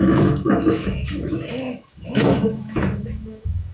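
Plastic Lego pieces being handled and fitted together on a wooden table, with one sharp click about two and a half seconds in.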